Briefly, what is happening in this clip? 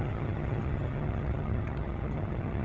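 Typhoon-force wind gusting and buffeting the microphone, with driving rain: a loud, dense rushing noise, heaviest in the low range.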